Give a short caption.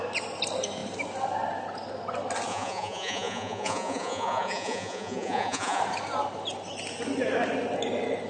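Badminton play in a large hall: rackets striking the shuttlecock in sharp clicks, repeated irregularly throughout, over players' voices calling from around the courts.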